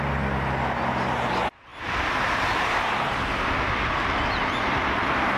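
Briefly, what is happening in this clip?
Sports car engines pulling away hard, in three cut-together clips.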